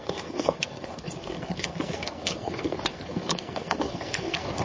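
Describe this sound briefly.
Close-up eating sounds: men chewing and sucking meat off pork back bones.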